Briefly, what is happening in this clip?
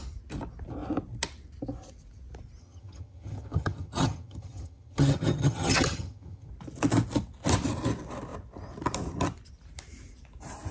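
Handling noise from unboxing: irregular scrapes, rustles and knocks as packaging is opened and pulled apart, with a couple of short pauses.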